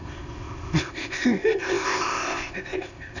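A man's loud, forceful gasping breaths, a hissy rush of air at the start and again about halfway through, mixed with a man's chuckling laughter.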